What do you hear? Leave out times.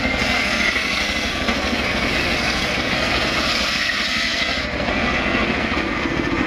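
Homemade circular sawmill running, its blade cutting through timber over the steady drone of its drive motor. The cutting noise changes in pitch and texture a few times as the blade works through the wood.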